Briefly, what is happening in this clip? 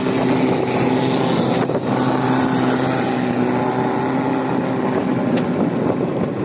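Longtail boat engine running steadily under way, with wind buffeting the microphone.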